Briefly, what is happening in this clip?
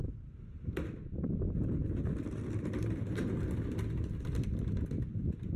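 A wheeled plastic recycling cart being rolled across asphalt, its hard wheels rumbling.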